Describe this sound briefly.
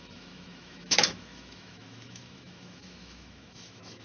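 Air chuck on a compressor hose being pushed onto the valve of a truck's air suspension bag: light metal clicks.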